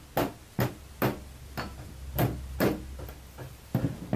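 A run of sharp metal knocks, about two a second with a short lull in the middle, as a hand tool taps a new aluminium door skin into place under the old skin's edges.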